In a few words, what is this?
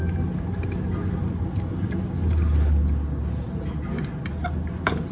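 cat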